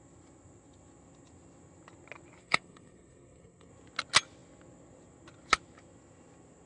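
Sharp metallic clacks of a Trailblazer Pivot 9mm folding rifle being readied to fire by hand: three loud clacks about a second and a half apart with a few softer clicks among them. A steady high-pitched insect drone runs underneath.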